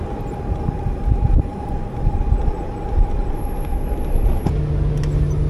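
Electric bicycle riding along a road: a steady rumble of tyres and wind with a thin, steady whine. About four and a half seconds in this changes abruptly to a lower steady hum as the bike is down to walking pace.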